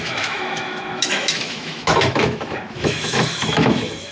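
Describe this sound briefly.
Water splashing and sloshing in a plastic bucket under a blocked kitchen sink drain, with irregular knocks and clatter as plumbing parts are handled. The water is draining from a full P-trap.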